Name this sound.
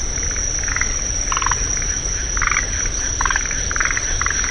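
frog chorus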